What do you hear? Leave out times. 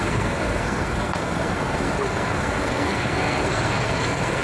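Steady rushing jet-engine noise of a Boeing 747 (VC-25 Air Force One) in its landing flare just above the runway.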